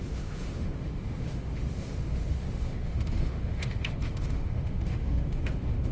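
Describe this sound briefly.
Vehicle cabin noise of a car driving slowly over a rough dirt road: a steady low engine and tyre rumble, with occasional knocks and rattles.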